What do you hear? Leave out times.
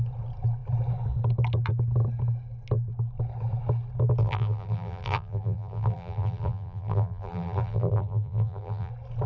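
Muffled underwater sound picked up by a camera in a waterproof housing just below the surface: water sloshing and bubbling, with a steady low hum and many scattered sharp clicks and pops.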